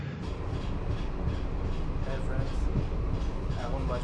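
Passenger train running, heard from inside the coach as a steady low rumble of wheels on the track, with faint voices in the background.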